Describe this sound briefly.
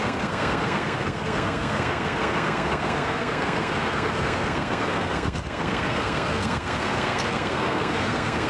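Loud, steady wind rush on the onboard camera's microphone of an FPV Raptor model plane in flight, with the steady hum of its propeller motor underneath.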